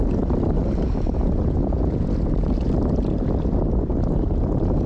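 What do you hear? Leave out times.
Wind buffeting the microphone: a loud, steady rumble of noise with no distinct events.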